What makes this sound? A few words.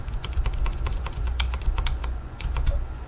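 computer keyboard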